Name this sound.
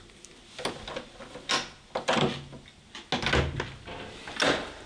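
handling noise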